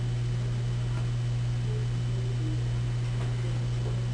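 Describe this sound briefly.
Steady low electrical hum over a faint hiss, with a thin high whine and a couple of faint ticks.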